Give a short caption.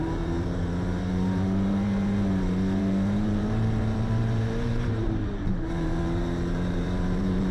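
Mazda MX-5's 1.6-litre four-cylinder engine under hard driving, heard from inside the car. The engine note holds or climbs in each gear and drops at several gear changes.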